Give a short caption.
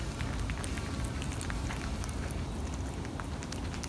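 A young brushtail possum chewing a slice of bread, heard only as faint, scattered crunchy clicks over near-silent room tone.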